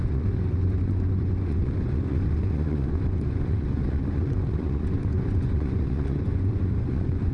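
Touring motorcycle engine running at a steady cruise, with steady wind and road rush over the bike-mounted microphone.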